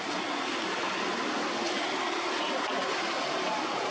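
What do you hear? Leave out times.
Steady outdoor background noise, an even hiss with no clear single source.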